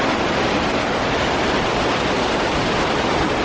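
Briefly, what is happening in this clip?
Rushing water of a fast mountain stream tumbling over rocks: a loud, steady rush that does not let up.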